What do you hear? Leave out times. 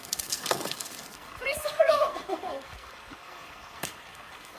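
Meltwater trickling under partly melting ice on a frozen waterfall, with a few sharp strikes of crampons and ice axe into the soft ice and some brief vocal sounds.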